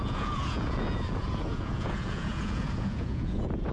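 Seven Dwarfs Mine Train roller coaster car running along its track: wind buffets the microphone over the rumble of the wheels, with a brief high squeal about half a second in.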